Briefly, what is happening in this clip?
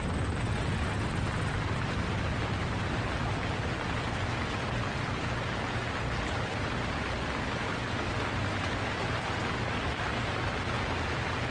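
Steady hiss of falling or running water, like rain.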